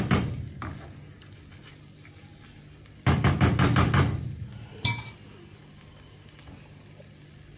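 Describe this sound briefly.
Metal spoon scraping and clinking against a stainless steel frying pan as ackee and chicken back are stirred, in bursts of rapid strokes with single clinks between them, over a faint frying sizzle.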